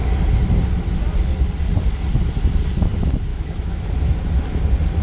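Wind buffeting the microphone of a bike-mounted action camera on a road bike moving at about 13 to 17 mph: a steady low rumble.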